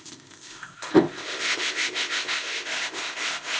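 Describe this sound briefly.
Rapid, even scraping and rubbing strokes on a wet plastic tub in a sink, in two long bouts with a quiet pause and a couple of knocks between them.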